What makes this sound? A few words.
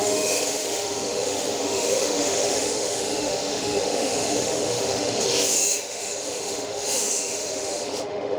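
bench grinder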